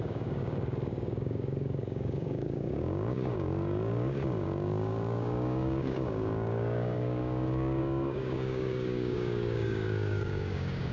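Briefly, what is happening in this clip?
Several 90 cc pit bike engines racing.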